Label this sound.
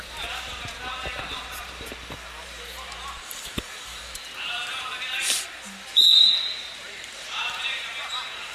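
whistle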